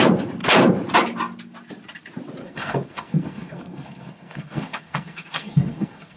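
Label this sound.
rifle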